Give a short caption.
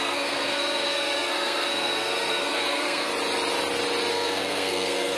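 Electric pressure washer running with a steady motor-pump hum and the hiss of its water jet spraying onto a truck's axle hub.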